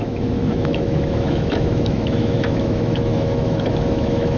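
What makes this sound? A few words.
engine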